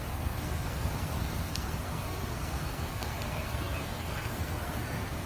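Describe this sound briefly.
Steady low rumble of wind buffeting the microphone outdoors, swelling and easing a little, with a few faint clicks.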